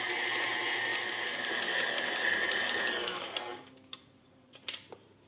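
Stand mixer's motor running with a steady whine while its dough hook kneads a stiff rye sourdough dough. The motor winds down and stops about three and a half seconds in, followed by a few light clicks and knocks.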